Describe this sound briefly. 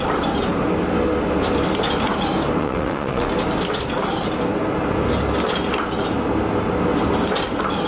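Power hammer running in a rapid, steady clatter of blows, drawing out a red-hot sword billet between its dies. Occasional sharper clanks stand out.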